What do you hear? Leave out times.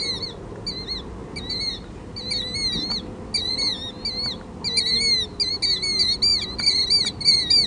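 Killdeer calling.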